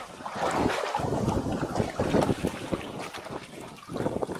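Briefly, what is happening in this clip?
Wind buffeting the microphone, with water sloshing and lapping against a small boat's hull and scattered small knocks and clicks.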